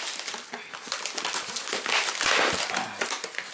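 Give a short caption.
Shipping packages being handled: crinkling and rustling of packaging with many small clicks and knocks.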